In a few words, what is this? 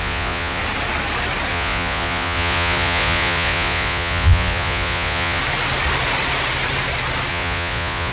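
rain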